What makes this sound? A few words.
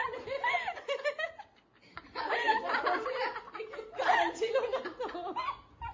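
laughter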